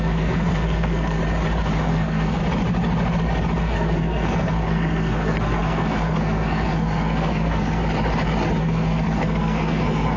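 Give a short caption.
Generac 27 kVA generator's engine running steadily at a constant speed.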